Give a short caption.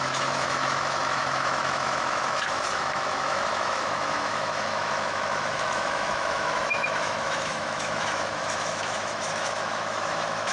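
John Deere tractor's diesel engine running steadily under load as it pulls a two-shank ripper through the soil, with a few sharp clicks along the way.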